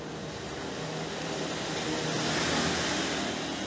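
Steady background noise with no clear pitch or strikes, swelling slightly in the middle and easing off near the end.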